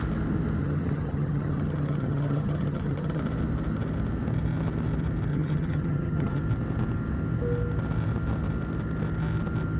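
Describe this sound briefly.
Airbus A330-300's twin turbofan engines at takeoff thrust, heard from inside the cabin over the wing during liftoff and the initial climb: a loud, steady roar with a low hum and a few held tones.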